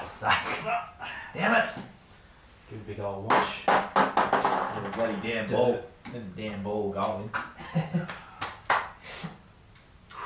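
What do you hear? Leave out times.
Ping-pong balls bouncing off a beer-pong table and plastic cups: a series of sharp clicks.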